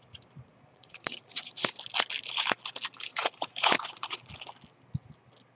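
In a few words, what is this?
foil wrapper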